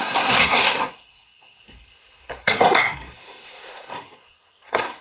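A plate handled on a kitchen worktop as the bag of marinating chicken is set on it: two spells of clattering and rustling, then a single sharp knock near the end.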